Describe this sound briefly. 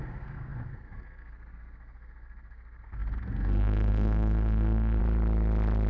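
Racing kart engine heard from on board, running hard at full throttle with its pitch rising as it accelerates.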